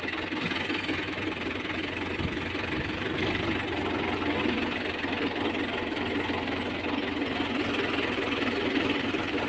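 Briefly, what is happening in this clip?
Farm tractor's diesel engine running steadily as the tractor drives along.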